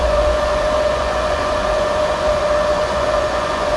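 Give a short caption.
Small electric cooling fan running steadily: an even whir with a steady whine over it.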